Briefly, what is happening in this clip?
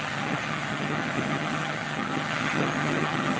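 Combine harvesters running while harvesting wheat: a steady engine-and-machinery roar with several short louder surges.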